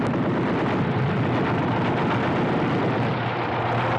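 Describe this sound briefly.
Sound of a bombing raid: a continuous loud din of explosions over the steady low hum of aircraft engines, with no clear breaks.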